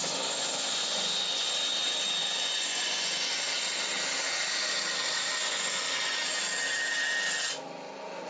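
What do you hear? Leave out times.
Benchtop bandsaw running while its blade cuts through a thin wooden template board.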